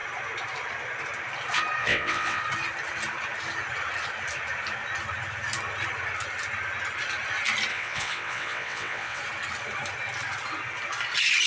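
Clear plastic wrapping and backing film of a tyre repair patch crinkling and rustling as it is handled and peeled, with a few sharp clicks and one louder rustle near the end, over a steady background hiss.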